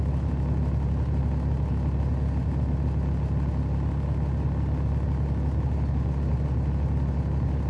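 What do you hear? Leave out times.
Cummins ISL9 diesel engine of a NABI 40-SFW transit bus, heard from on board, idling steadily.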